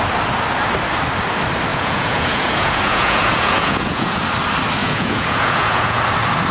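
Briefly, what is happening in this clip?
Street traffic: cars driving past.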